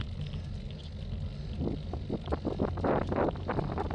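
Wind buffeting an action camera's microphone on a road bike climbing, over a steady low rumble, with stronger gusts in the second half.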